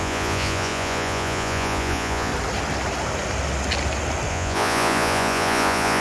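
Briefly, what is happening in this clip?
Fast-flowing floodwater rushing over rocks and around a concrete river crossing, a river running high after heavy flooding.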